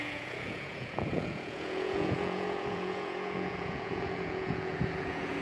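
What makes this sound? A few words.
vehicle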